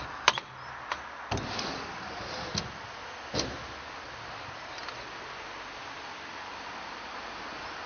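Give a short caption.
Stunt scooter's wheels rolling over skatepark ramps with a steady rush, broken by irregular sharp clacks and bangs as the scooter lands and knocks against the ramps.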